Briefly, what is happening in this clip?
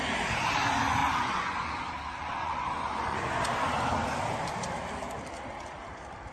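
Low-flying aircraft passing overhead.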